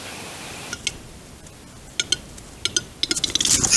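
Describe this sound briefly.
Male western capercaillie singing its lek display: dry clicks that speed up into a rapid scratchy whetting phrase.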